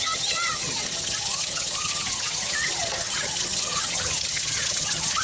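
Steady splashing hiss of ground-level fountain jets spraying onto a wet pebble-tiled floor, with many children's voices chattering and calling over it.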